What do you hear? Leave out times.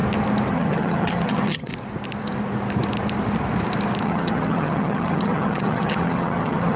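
Riding noise from a moving bicycle: a steady rush of wind and tyre noise with a low hum and many small rattling clicks.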